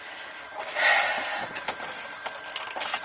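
Paper cards and album pages being handled and slid about: a few light taps, then a rustle of paper about a second in, with scattered small ticks.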